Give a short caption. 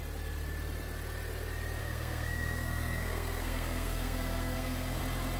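2004 Honda Civic's 1.7-litre four-cylinder engine idling steadily just after starting.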